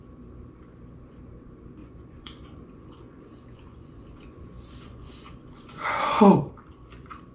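A man chewing a spicy chicken wing, with soft wet mouth clicks and smacks. About six seconds in comes a loud, short cry that slides down in pitch, a reaction to the heat of the wing.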